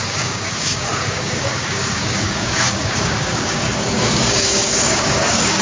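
High-pressure washer jet spraying water, a steady hiss that gets louder about four and a half seconds in, with a low hum beneath it.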